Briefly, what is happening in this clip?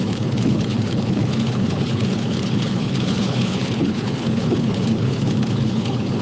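Car driving on a wet road, heard from inside the cabin: a steady low engine and tyre rumble with a hiss of spray, and scattered light taps of rain on the car.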